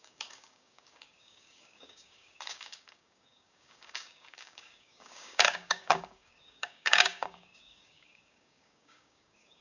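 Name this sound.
knocks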